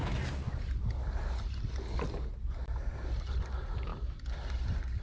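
Steady low rumble of a fishing boat at sea, with wind and water noise and a few short knocks, the clearest about two seconds in.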